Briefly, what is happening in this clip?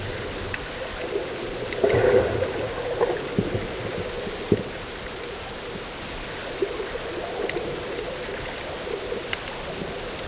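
Steady underwater hiss with scattered faint clicks, heard through an underwater camera's housing.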